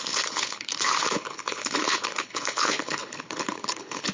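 Foil wrapper of a Panini Contenders hockey card pack being opened by hand: irregular crinkling and tearing rustles, loudest about a second in, dying away just before the end.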